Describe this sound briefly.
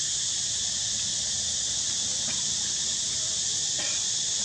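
Steady, high-pitched insect chorus that runs unbroken, with a low hum beneath it.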